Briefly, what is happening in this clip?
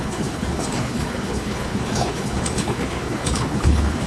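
Light clicks of a computer keyboard and mouse at irregular intervals as the modelling software is worked.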